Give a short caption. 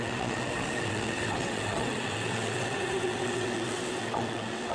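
Meitetsu 2200-series electric multiple unit running through the station, with wheel-on-rail rumble and clatter.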